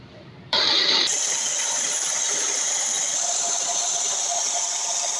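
Electric hand blender with a chopper bowl switched on about half a second in with a short loud burst, then running at a steady whir as it chops coriander, mint and green chillies.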